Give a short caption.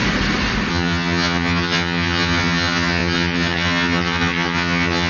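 Hot forged steel balls clattering down a steel chute, with irregular sharp metallic clanks over the steady rumble of a belt-driven rotating drum.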